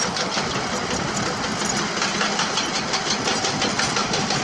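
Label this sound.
bulldozer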